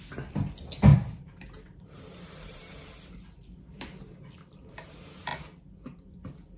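People eating noodle soup: wet slurping of pho noodles and broth, twice in longer hissing stretches, with forks and spoons clicking against ceramic bowls. A sharp knock, the loudest sound, comes a little under a second in.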